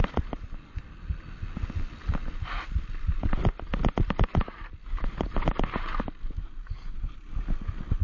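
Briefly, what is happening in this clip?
Mountain bike descending rocky singletrack.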